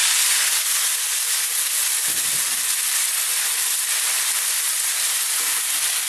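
Potato, cauliflower and tomato sizzling in a hot pan on high heat as a dash of water hits it and boils off as steam: a steady, even hiss.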